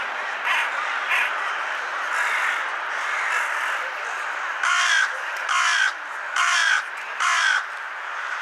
Stadtbahnbogen, Berlin, Germany - CROWS VS LOCKDOWN FIELD RECORDING BIRDSONG BERLIN MITTE 2020 12 26 LOCKDOWN
K!ll OH
SONY PCM 100